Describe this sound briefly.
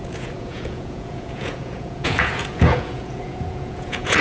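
A large kitchen knife cutting through a watermelon on a cutting board: several separate crunching strokes through the rind, each with the knock of the blade on the board.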